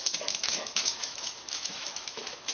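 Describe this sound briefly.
Two otterhounds playing together.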